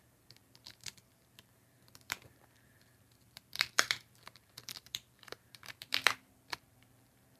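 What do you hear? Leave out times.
The seal on a small plastic slime container being picked at and peeled off by hand. Short crinkling, tearing crackles come at irregular intervals, with quiet gaps between them.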